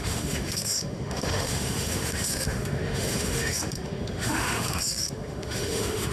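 Fishing rod and spinning reel being handled and cranked during a lure retrieve, giving short irregular bursts of scraping noise over a steady low background noise.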